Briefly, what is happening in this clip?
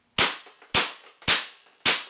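G&G CM16 Raider gas blowback airsoft rifle firing single shots in runs of several, each a sharp pop, with short pauses between runs.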